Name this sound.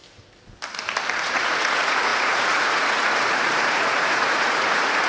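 applause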